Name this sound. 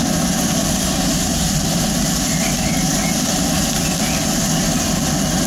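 frying food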